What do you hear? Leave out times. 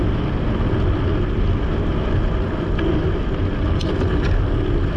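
Steady low rumble of riding a Dahon Mu D10 folding bicycle: wind buffeting the camera microphone and the tyres rolling on the bike lane.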